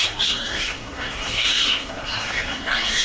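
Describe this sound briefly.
Caged aviary birds calling: a dense, overlapping chatter of short chirps and squawks, many bending up and down in pitch.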